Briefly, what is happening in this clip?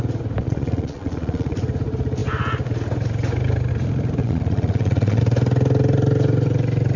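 All-terrain vehicle engine running steadily while towing a boat trailer.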